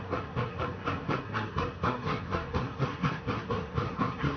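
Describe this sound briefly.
Replica 1860s 4-4-0 steam locomotive No. 17 'York' working toward the listener: a steady quick beat of exhaust chuffs that grows louder as it nears.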